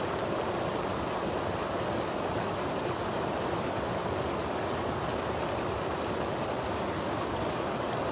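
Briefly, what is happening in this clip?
Creek water rushing and splashing over granite boulders into a pool, a steady unbroken rush.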